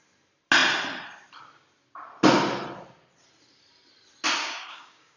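Loaded barbell with bumper plates set down on the gym floor three times, about every two seconds, during deadlift reps. Each landing is a sudden thud that dies away over about half a second.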